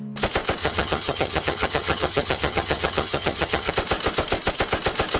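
Rapid, evenly spaced rattle of strikes, about ten a second, starting abruptly a moment in and keeping a steady pace.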